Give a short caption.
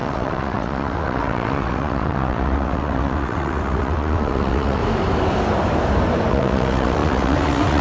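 Road traffic going by.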